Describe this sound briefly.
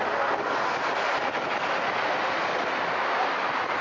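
Steady road traffic noise from vehicles passing.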